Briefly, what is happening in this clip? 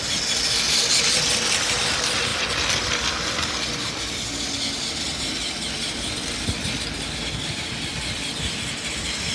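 Plarail battery-powered toy train running on plastic track: its small electric motor whirs and its wheels rattle, with a few light clicks.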